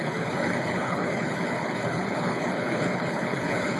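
Steady machine noise: a constant rushing drone that holds at one level, without any break or change.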